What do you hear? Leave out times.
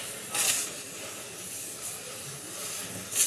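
Gas welding torch hissing steadily as its flame plays on an aluminium alloy car wheel rim while a filler rod is fed in.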